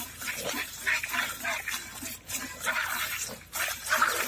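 Cow being milked by hand: streams of milk squirting from the alternating teats into a steel bucket, in spurts about twice a second.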